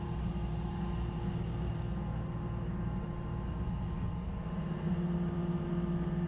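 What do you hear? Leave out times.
Tugboat's diesel engine running steadily alongside, a loud drone that holds one pitch.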